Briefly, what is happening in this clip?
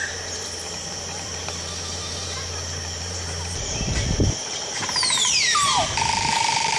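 Crested oropendolas singing at their nesting colony.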